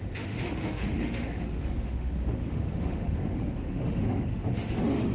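Heavy truck hauling a Babaranjang railway wagon, a low steady rumble with loud metallic rattling and clanks, with knocks about half a second in and again near the end.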